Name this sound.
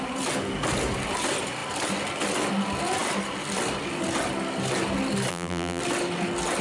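toy car track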